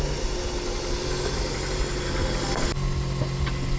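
Car engine idling with a steady low hum, and one sharp knock about two-thirds of the way through.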